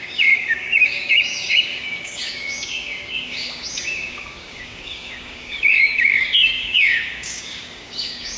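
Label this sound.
bird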